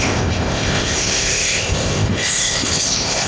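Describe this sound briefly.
CSX freight train of autorack cars rolling past: a steady rumble of steel wheels on rail with clacking over the joints.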